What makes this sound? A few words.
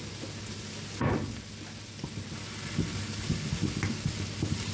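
frying pan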